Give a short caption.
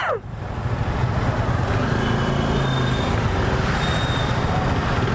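Motorcycle running at low speed in slow, dense traffic, a steady low engine hum under a haze of wind and road noise.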